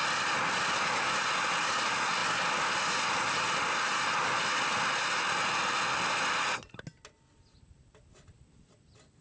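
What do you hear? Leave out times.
Handheld MAP gas torch burning with a loud, steady hiss while its flame heats the aluminum hull to melt a low-temperature aluminum repair rod into the patch.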